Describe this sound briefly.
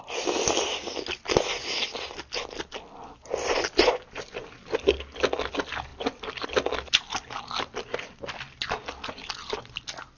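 Close-miked eating of malatang: wet chewing of wide glass noodles dipped in peanut sauce and fresh cilantro, with many small wet mouth clicks and crunches.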